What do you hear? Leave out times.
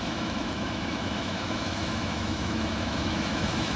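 Diesel locomotives at the head of a BNSF double-stack freight train approach and pass close by, their engines running as a low rumble that grows steadily louder and peaks as the units go past.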